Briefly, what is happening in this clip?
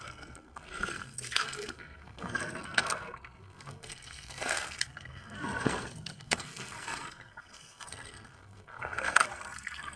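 Water trickling and splashing at the side of a small wooden fishing boat as a wet net is handled over the gunwale by hand, with a few light knocks against the hull.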